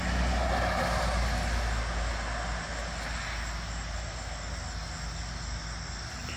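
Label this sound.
car engine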